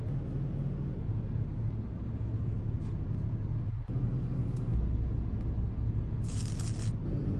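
Steady low hum of a car idling, heard inside the cabin. About six and a half seconds in there is a brief crackle.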